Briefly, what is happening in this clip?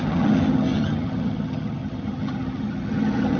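Engine of a lifted 2003 Jeep Wrangler TJ working at crawling speed over rock ledges.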